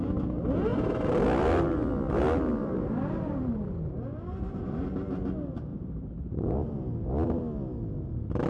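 Several motorcycle engines revving in a pack, with repeated throttle blips that climb and fall in pitch and overlap one another. The loudest surges come about one and a half seconds in, around two and a half seconds, and near the end.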